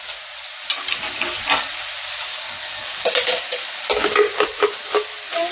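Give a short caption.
Onions, curry leaves and green chillies sizzling in hot oil in a nonstick frying pan, with a wooden spatula scraping and tapping against the pan.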